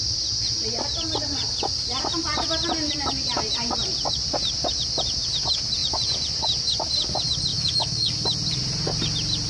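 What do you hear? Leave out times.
Domestic chicks peeping rapidly and continuously while a hen clucks low now and then, over a steady high hiss.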